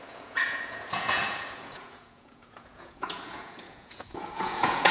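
A Kawasaki KX100 dirt bike being wheeled across a garage floor and set up on a metal stand: several separate knocks, clunks and scrapes.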